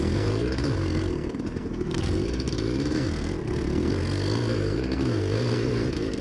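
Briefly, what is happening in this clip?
Dirt bike engine under way, its revs rising and falling continuously as the throttle is worked.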